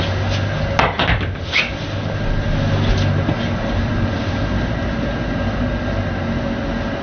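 Handling noise in a small room: a sharp wooden knock about a second in, then a few softer knocks and rustles as a wooden bowl is put on the floor and a stool is sat on. A steady low hum runs underneath.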